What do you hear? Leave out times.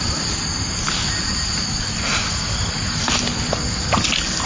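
Insects trilling steadily at two high pitches over a low rumble.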